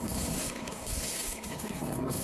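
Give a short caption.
Handheld plasma cutter cutting the sheet-steel inner fender panel: a rushing hiss of air with a steady buzzing tone under it, coming in short repeated bursts.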